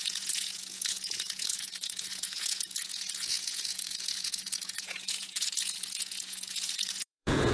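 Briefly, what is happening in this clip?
Swallowtail caterpillar chewing a leaf: irregular crisp clicks and crackles, with a few louder snaps, over a faint steady low hum.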